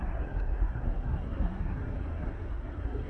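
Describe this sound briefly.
Jet airliner's turbofan engines heard from a distance as a steady rumble.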